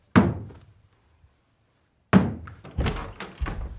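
Dull thuds on a wooden door: a sharp one just after the start, another about two seconds later, then a few more in quick succession.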